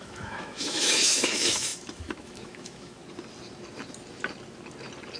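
A person eating Samyang spicy ramen noodles: a noisy slurp lasting about a second, starting about a second in, then quieter chewing with small wet mouth clicks.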